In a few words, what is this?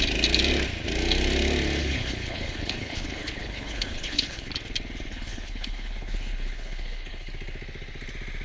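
go-kart engine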